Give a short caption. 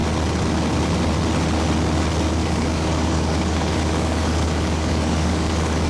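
Steady drone of an aircraft in flight heard from on board: a strong constant low hum with a few steady tones over an even rushing noise.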